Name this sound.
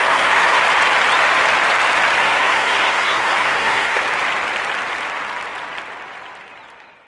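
applause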